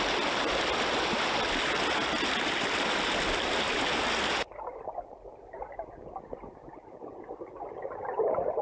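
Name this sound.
river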